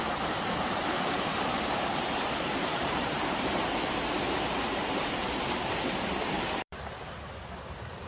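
Fast-flowing stream rushing white through a water mill's race beside the wheel, a steady rush of water. It drops out for an instant about six and a half seconds in and comes back quieter.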